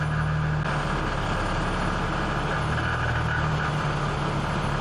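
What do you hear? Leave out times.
A semi-truck's diesel engine running low and steady, heard from inside the cab.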